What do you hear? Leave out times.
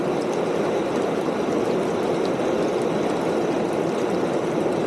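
Rain falling steadily on a corrugated tin roof: a dense, even patter of countless drops.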